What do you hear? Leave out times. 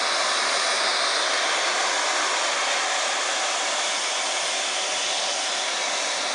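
Boeing 777-200 jet engines at high power for take-off, with the jet blast rushing over the microphone.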